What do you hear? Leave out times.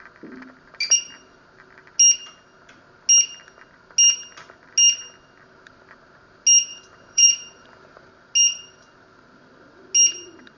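Touch controls of a glass-top electric hob beeping as its buttons are pressed: about ten short, identical beeps at uneven intervals, each confirming a press as the cooking level and timer are set.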